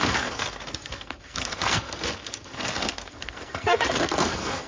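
Paper and plastic wrap being torn and crumpled off a taped cardboard box, in irregular crackling rips.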